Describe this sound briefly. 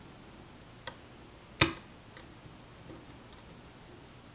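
Single-pin picking of a challenge lock cylinder: sharp metallic clicks at irregular intervals, about a dozen in all, as the pick lifts the pins. The pins are heavily serrated, so many clicks are serrations catching at the shear line.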